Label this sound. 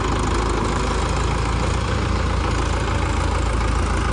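tractor engine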